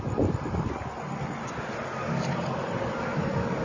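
Outdoor background rumble with wind on a handheld phone's microphone, and a faint low hum rising a little past the middle.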